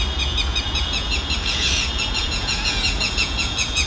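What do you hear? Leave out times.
Rose-ringed parakeet calling.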